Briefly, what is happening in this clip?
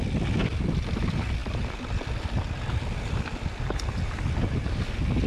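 Mountain bike ridden along a dirt singletrack: a loud, steady rush of wind on the microphone and tyre noise, with scattered knocks and rattles from the bike over bumps in the trail.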